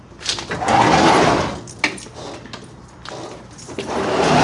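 A heavy drink vending machine scraping as it is shoved across sheet metal into a pickup truck bed: two drawn-out scrapes, one about half a second in and one near the end, with a couple of sharp knocks between.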